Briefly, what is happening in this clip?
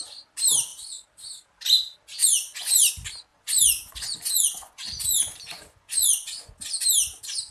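Fledgling munias begging for food.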